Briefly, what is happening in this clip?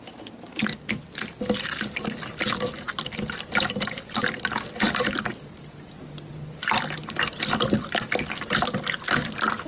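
Hands squeezing, pressing and poking slime.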